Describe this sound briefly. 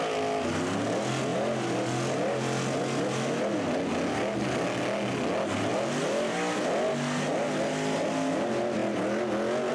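Mega truck engines revving hard.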